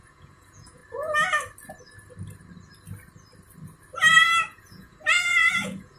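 Wet cat meowing three times as it is being shampooed: a short call about a second in, then two louder, longer meows close together near the end.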